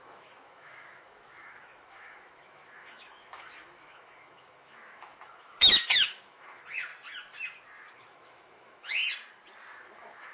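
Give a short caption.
Indian ringneck parakeet calling in loud, harsh squawks.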